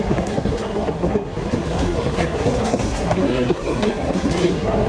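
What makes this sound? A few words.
steam train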